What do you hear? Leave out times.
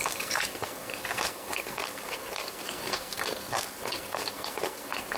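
A person chewing crispy fried food close to the microphone: dense, irregular crunches and crackles.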